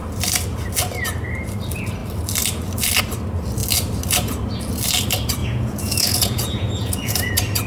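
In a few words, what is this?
lettuce cutting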